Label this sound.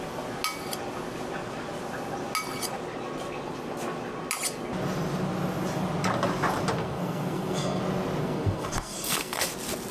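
kitchen utensils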